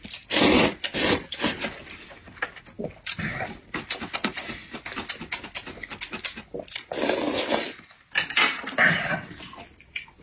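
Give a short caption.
A person eating noodles in broth: repeated loud, wet slurps at irregular intervals with chewing between them.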